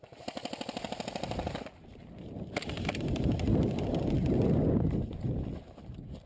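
Airsoft gun firing a rapid full-auto burst of about two seconds. Then a loud, rough rumble of handling and movement noise on the head-mounted camera's microphone as the wearer moves off, with a couple of sharp clicks about three seconds in.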